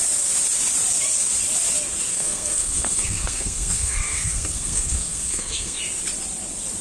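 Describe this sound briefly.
Crows cawing a few times over a steady high-pitched insect drone.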